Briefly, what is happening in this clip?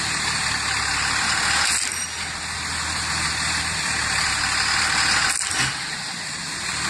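2001 Dodge Ram 2500's turbocharged 5.9 L Cummins straight-six diesel revving hard several times, pitch climbing and dropping back between pulls, as the truck strains against a dumpster dragged by a strap.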